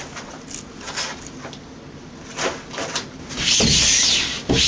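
Hands rubbing and smoothing an adhesive vinyl wall wrap onto a wall, with rustling of its backing paper and light scattered taps. A louder stretch of rubbing with a thump comes about four seconds in.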